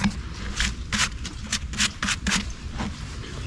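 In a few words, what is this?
hoof trimming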